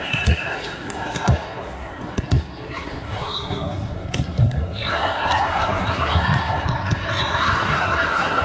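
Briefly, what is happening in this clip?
Indoor volleyball match on a hardwood gym floor.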